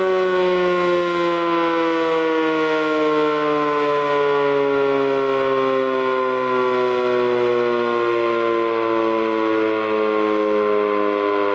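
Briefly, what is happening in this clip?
ACA Banshee 115 three-phase electromechanical siren sounding its noon blast.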